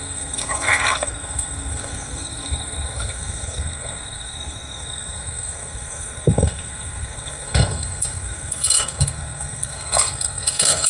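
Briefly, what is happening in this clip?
Crickets chirring steadily in the background.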